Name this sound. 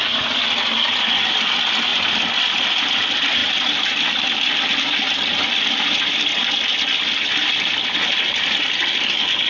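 pouring water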